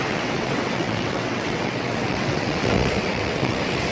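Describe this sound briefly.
Steady rush of wind and sea surf.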